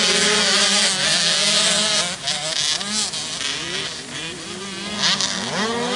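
Small two-stroke motocross bike engines heard from a distance: a thin, buzzing whine whose pitch rises and falls as the riders rev and shift.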